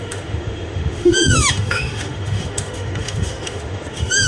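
A hand-fed Alexandrine parakeet chick gives two short begging calls, each rising then falling in pitch, about three seconds apart: the hungry chick asking for food at feeding time. A steel spoon and cup clink lightly against the bowl between the calls.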